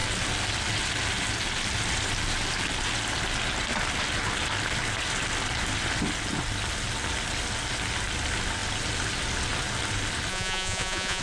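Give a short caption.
Canned mackerel and garlic sizzling in oil in a frying pan.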